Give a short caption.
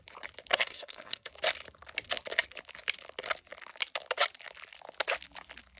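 Wet hands squeezing and rubbing a Dove Shea Butter bar soap into thick foam.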